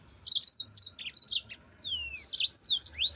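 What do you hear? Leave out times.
Yellow-fronted canary singing: phrases of rapid, high trilled notes mixed with short downslurred whistles, broken by brief pauses.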